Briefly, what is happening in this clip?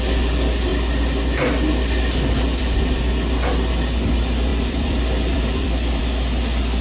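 Kitchen faucet running into a sink in a steady hiss.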